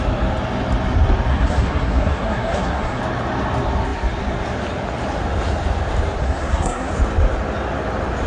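Uneven low rumble of wind and handling noise on a hand-held microphone, over a faint steady hum.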